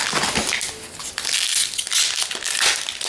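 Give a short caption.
A foil Magic: The Gathering booster pack wrapper crinkling and being torn open.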